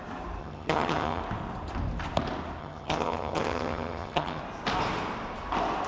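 Padel rally: sharp hits of the ball off rackets, court and walls, about one every half second to a second, over a steady low hum.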